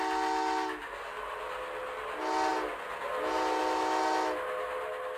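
A train's multi-note chord whistle sounding three blasts: a long one, a short one about two seconds in, then another long one. A single fainter note lingers on afterwards.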